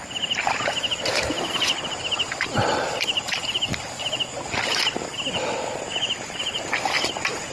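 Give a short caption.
Footsteps and rustling through wet grass and shallow water, with a few louder knocks or squelches.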